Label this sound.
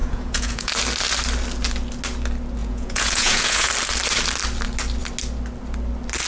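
plastic bag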